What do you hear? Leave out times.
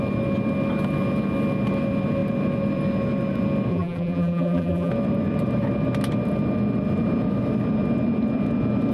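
Cabin noise inside an Embraer 190 on the ground, its two General Electric CF34-10E turbofans at idle: a steady rumble with a high engine whine at a few fixed pitches.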